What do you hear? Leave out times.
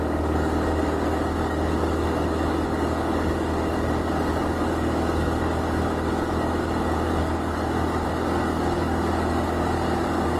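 Honda Cross Cub CC110's small air-cooled single-cylinder four-stroke engine running under way, with wind and road noise.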